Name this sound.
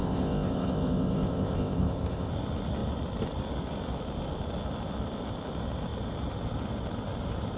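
background rumble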